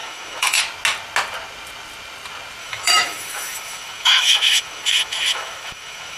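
Several sharp clicks and taps against a glass jar, the loudest about two and a half seconds in, then a metal twist-off lid rasping on the jar's glass threads as it is screwed shut.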